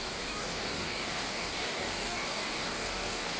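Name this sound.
noise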